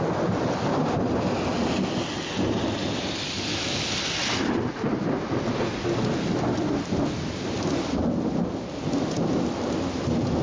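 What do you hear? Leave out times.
Thunderstorm: long, continuous rolling thunder over steady rain.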